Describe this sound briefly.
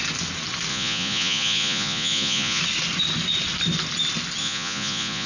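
Indian mackerel shallow-frying in hot oil in an iron pan.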